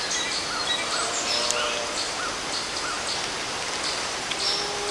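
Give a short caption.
Several wild birds chirping and calling faintly at intervals.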